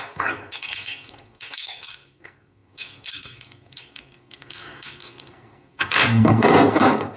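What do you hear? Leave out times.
1911 pistol being rapidly disassembled and reassembled by hand: a fast, irregular run of metallic clicks, scrapes and clatters as steel parts such as the slide, barrel bushing, recoil spring and slide stop come apart, are fitted back and are set down on a wooden table, with a few brief pauses.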